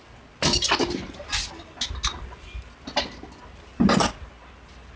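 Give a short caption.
Metal tools and parts clinking and knocking as they are handled on a workbench beside an automatic transmission.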